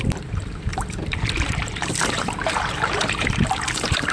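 Steady wind and water noise on a small wooden fishing boat, with clothing rustling and small knocks close to the microphone.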